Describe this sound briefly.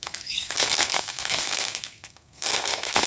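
Clear plastic zip-lock bags of diamond painting drills crinkling as fingers handle and turn them, in several bursts with short pauses between.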